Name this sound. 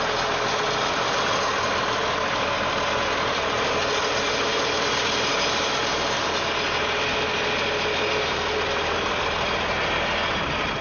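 truck engine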